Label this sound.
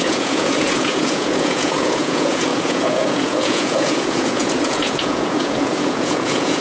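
hair dyeing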